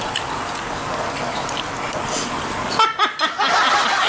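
Steady background noise, then people laughing hard from about three seconds in, in quick repeated pulses.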